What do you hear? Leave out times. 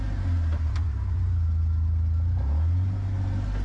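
Kawasaki Mule Pro FXR side-by-side's three-cylinder engine running as it drives along a rough trail. The engine speed rises and falls several times.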